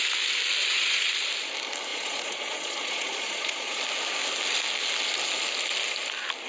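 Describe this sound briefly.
Food frying in a cast-iron skillet on a camp stove.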